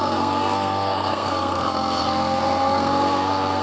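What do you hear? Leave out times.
Backpack brush cutter's small petrol engine running steadily, its pitch wavering slightly as the circular blade cuts through grass and saplings.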